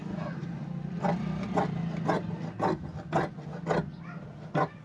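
Tailor's scissors snipping through dress fabric along a chalk line, seven crisp cuts about two a second, starting about a second in.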